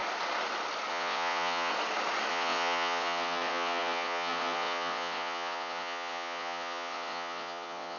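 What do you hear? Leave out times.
JNR KiHa 47 diesel railcar running, heard from aboard: steady rumble of wheels on the rails with a few faint clicks.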